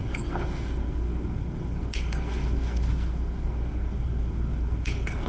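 Small Gingher embroidery scissors snipping into the seam allowance of a sewn fabric and interfacing piece: a handful of sharp, separate metallic snips spaced over several seconds, two of them followed by a brief high ring. The cuts clip to, but not through, the seam at each point so the piece will turn nicely.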